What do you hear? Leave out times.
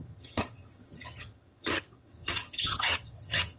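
A person chewing firm, juicy melon chunks, with irregular crunching bites.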